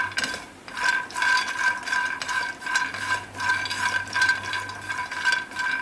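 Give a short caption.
Cashews and almonds being stirred with a silicone spatula in a dry nonstick frying pan: the nuts clatter and slide against the pan as they dry-roast without oil. A steady high whine runs underneath.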